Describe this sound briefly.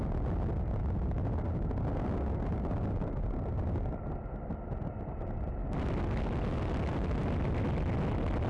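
Wind buffeting the microphone in the open cockpit of a Quik GT450 flexwing microlight in cruise flight, with its Rotax 912 engine and propeller running steadily underneath. Loud and rough, swelling in gusts several times.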